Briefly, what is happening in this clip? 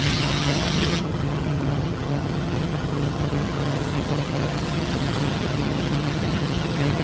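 Steady roar of sea surf breaking on rocks, with wind on the microphone.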